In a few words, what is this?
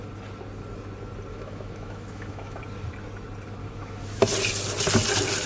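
water tap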